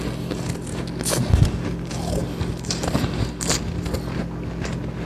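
Close-miked crunching and crackling of powdery ice being eaten, in short irregular crackles, with one dull thump about one and a half seconds in.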